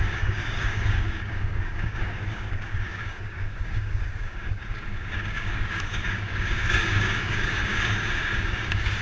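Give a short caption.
Wind buffeting the microphone of a camera mounted on a fat bike ridden fast over rough grass and woodland track, with a continuous rushing and heavy low rumble from the ride.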